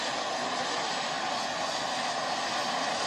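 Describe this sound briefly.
AgustaWestland A109 Grand helicopter running on the ground, its twin turboshaft engines and turning main rotor making a steady loud turbine and rotor noise.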